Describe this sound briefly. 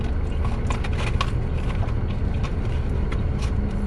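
Low, steady rumble of an idling car heard from inside its cabin.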